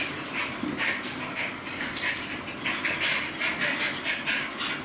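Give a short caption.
A Shetland Sheepdog and a Chihuahua play-chasing on a tile floor: a busy run of claws clicking and skittering on the tiles, with scuffling as they tussle.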